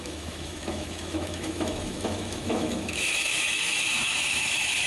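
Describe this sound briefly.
Weapon Animal Pro rear hub's ratchet freehub buzzing steadily as the rear wheel coasts, after a year of use with no servicing.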